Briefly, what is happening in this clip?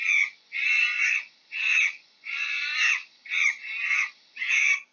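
Monkey calling.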